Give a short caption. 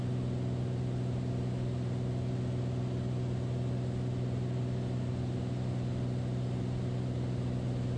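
Beechcraft Bonanza's single piston engine and propeller droning steadily in level flight, heard from inside the cockpit.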